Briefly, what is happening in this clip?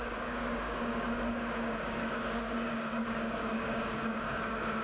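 Electric locomotive running through a station.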